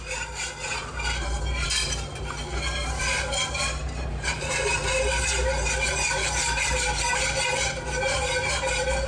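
Wire whisk stirring milk and a flour-butter roux in a nonstick skillet, the wires swishing and scraping rhythmically against the pan, with one sharper clink about one and a half seconds in. The sauce base is being whisked smooth, free of lumps, as it heats toward a boil.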